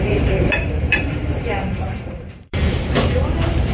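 Tableware clinking twice, two sharp ringing clinks about half a second apart early in the second, over a steady low hum of restaurant room noise. The sound cuts out for an instant about two-thirds of the way through, at an edit.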